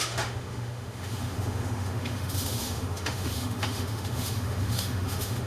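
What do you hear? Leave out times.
Drained rice tipped from a metal colander into a large aluminium pot and stirred with a metal spoon: scattered scrapes and knocks over a steady low hum.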